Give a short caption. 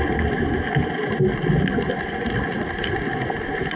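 Underwater sound heard through a diving camera's housing: a steady rumbling hiss, with the diver's exhaled scuba-regulator bubbles rushing past several times and scattered sharp clicks.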